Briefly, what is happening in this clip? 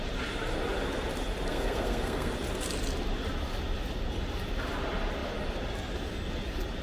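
Steady ambience of a large, busy airport terminal hall: a continuous low rumble with a faint hubbub of people moving about.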